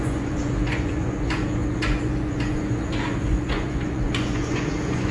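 A string of light, irregularly spaced clicks and taps from plastic aquarium fittings being handled on a glass tank, over a steady hum from the aquarium's running pump.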